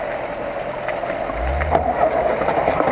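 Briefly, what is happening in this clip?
Lada Niva's engine revving up and down repeatedly as it ploughs through deep water, with water sloshing and splashing.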